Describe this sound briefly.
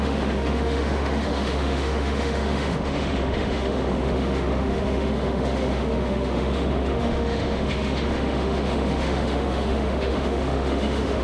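Yanmar compact tractor's diesel engine running steadily while pulling a hay rake.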